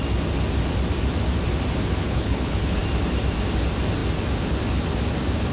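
Steady rush of surf breaking on a sandy beach, with wind buffeting the microphone.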